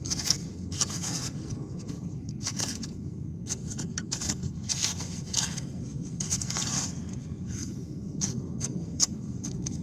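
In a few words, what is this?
spade digging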